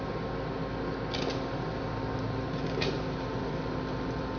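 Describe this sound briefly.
Steady hum and hiss from an induction cooktop with pork frying in a stainless steel pot. A few sharp clinks of a metal spoon on a plate and potato cubes dropping into the pot.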